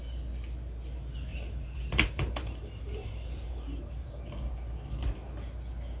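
Small scissors snipping cardboard: a few short, sharp clicks, the loudest pair about two seconds in and another about five seconds in.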